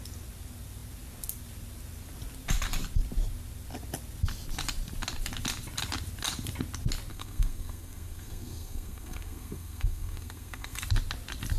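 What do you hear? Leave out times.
Small clicks, taps and scrapes of a screwdriver tightening the brass terminal screw on a plastic replacement plug while the plug and wire are handled.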